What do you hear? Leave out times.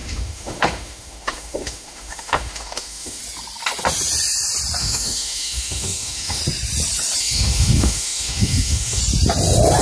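Polyurethane spray foam machine at work. A few scattered clicks and knocks come first.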